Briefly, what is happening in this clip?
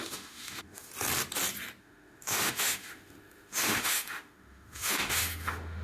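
Kitchen knife slicing fresh green onions thinly on a bamboo cutting board: crisp crunching cuts with the blade tapping the board, coming in short runs of a few strokes, about seven runs in all.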